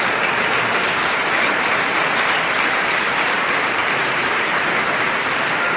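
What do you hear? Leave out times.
Audience applauding.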